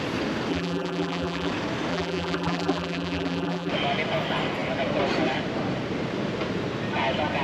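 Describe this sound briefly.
Busy city street noise.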